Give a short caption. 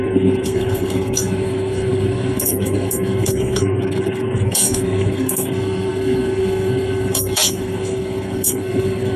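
Knife blade clicking against a ceramic plate while cutting fried fish into small pieces: sharp, irregular clinks, sometimes two or three close together, over a steady low hum.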